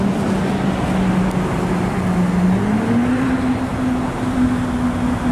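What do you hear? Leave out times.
Engine hum over a steady rushing noise.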